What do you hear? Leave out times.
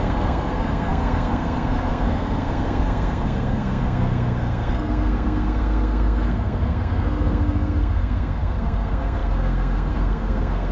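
MSRTC bus diesel engine and road noise, heard inside the cabin while the bus is driving.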